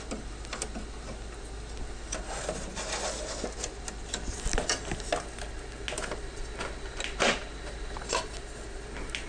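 Sheet-metal PCIe riser cage being lowered and pressed into place in a Dell PowerEdge R820 server chassis by hand: scattered light metal clicks and taps, with one sharper click about seven and a half seconds in.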